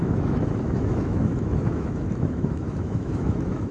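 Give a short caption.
Gusty cyclone wind with rain, a deep steady rushing that buffets the microphone, as trees thrash in the storm.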